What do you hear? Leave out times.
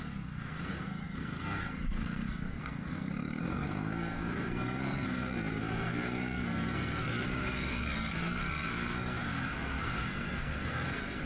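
ATV engines running under throttle on a dirt trail, the engine pitch wavering up and down as the riders speed up and ease off.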